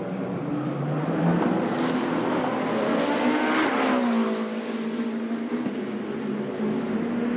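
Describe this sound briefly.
Endurance race cars passing at speed one after another, engine notes rising and falling as each goes by. There are several fly-bys.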